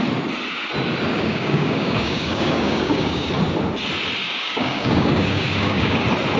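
Wire-mesh welding machine of an EPS 3D wall panel production line running: a loud, dense rumbling noise that shifts in character every second or two.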